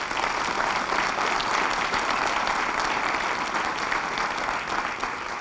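A large audience applauding, dense steady clapping that starts to thin out near the end.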